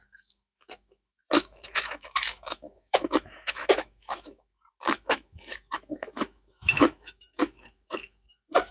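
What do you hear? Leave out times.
Close-miked eating sounds: chewing and crunching of food in irregular clusters of wet clicks, separated by short silences.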